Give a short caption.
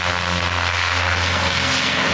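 Cessna 337 Skymaster's front and rear piston engines, in push-pull layout, running at takeoff power: a loud, steady propeller drone made of several tones at once.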